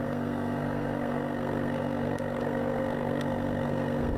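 Mooka vacuum sealer's pump running with a steady droning hum as it draws the air out of a plastic bag, with a few faint ticks over it.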